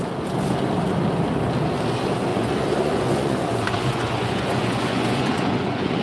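Automatic car wash running outside the car, a steady rushing noise of spraying water or drying blowers heard from inside the closed cabin.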